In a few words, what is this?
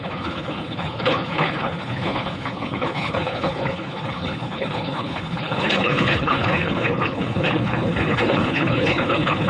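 excavator engine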